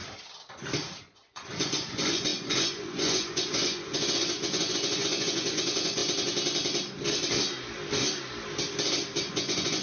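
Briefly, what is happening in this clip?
Lambretta scooter engine with a TS1 225 two-stroke single-cylinder kit starting for the first time.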